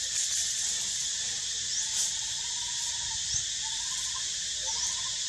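Steady high hiss of outdoor background ambience, with faint short chirping calls repeating several times from about two seconds in and a few light clicks.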